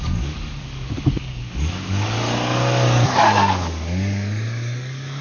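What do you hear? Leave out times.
Volkswagen Polo car.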